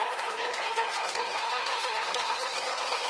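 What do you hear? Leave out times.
Lionel model train running on three-rail tubular track: a steady electric motor whine with the wheels rattling and clicking over the rails.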